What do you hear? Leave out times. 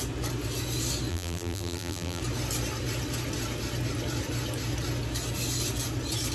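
A wire whisk scraping and swishing in a saucepan as milk is whisked into a roux, the scrapes coming in spells, over a steady low machine hum like a fan or motor that is the loudest sound throughout.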